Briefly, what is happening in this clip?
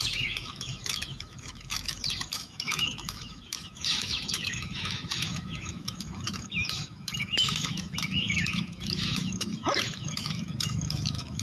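Nunchaku being swung and caught, its chain and sticks making irregular rattling clicks throughout. Birds chirp in the background.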